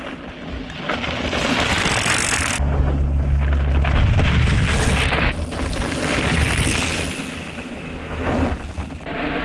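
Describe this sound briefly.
Mountain bike tyres rolling over loose rocky desert gravel, with wind rumbling on the microphone. The sound swells and fades and changes abruptly several times.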